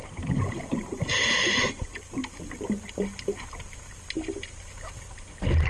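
A diver's breathing regulator underwater: a short hiss of inhaled air about a second in, then quieter water noise with faint scattered clicks, and a loud rush of exhaled bubbles starting near the end.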